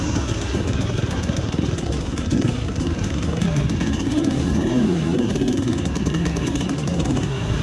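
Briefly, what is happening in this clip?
Dirt bike engine running on a trail ride, its pitch rising and falling with the throttle.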